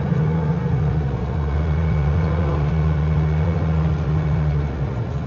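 Truck engine running steadily as the truck is driven, heard from inside its cab; the note eases slightly about four and a half seconds in.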